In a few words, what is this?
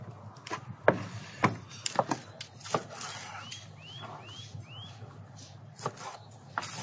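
knife chopping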